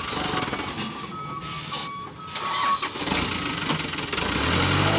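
Dump truck's reversing alarm beeping on and off over its diesel engine running, for about the first three seconds. Near the end the engine revs up.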